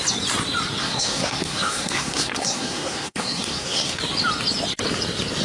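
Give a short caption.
Light clicks and rustles of raw whole prawns being handled and laid in a pot, with a few faint short chirps in the background.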